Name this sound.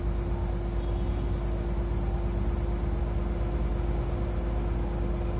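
crane engine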